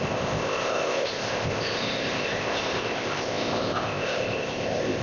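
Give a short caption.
Machinery of a seedling-tray seeding line running steadily: a continuous mechanical din with a thin high whine that drops out and returns, a low hum underneath, and scattered clanks and knocks.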